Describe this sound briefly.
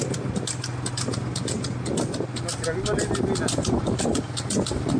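Motorcycle engine running steadily at low speed, with a rapid clatter of clicks and rattles from the buffalo cart on a paved road.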